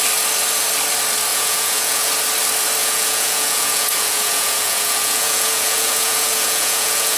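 2001 Jeep Grand Cherokee's 4.7 V8 idling steadily, with a steady whine on top. It keeps running without stalling while its fuel pump fuse is pulled and replaced.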